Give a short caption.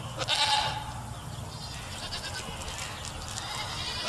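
Goat kids bleating.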